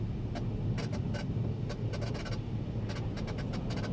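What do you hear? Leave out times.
Extreme hurricane eyewall wind roaring on the microphone with a full, hissing rush.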